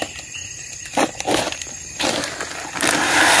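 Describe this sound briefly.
A few faint clicks of handling.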